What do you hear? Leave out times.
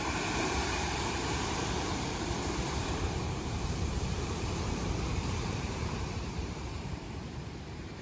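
Rough sea breaking against the concrete tetrapods of a breakwater.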